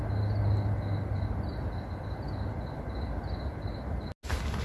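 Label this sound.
cricket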